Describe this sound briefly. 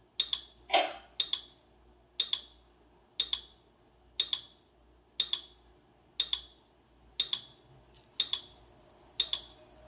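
Teenage Engineering PO-24 pocket drum machine playing a looped beat through a small portable speaker.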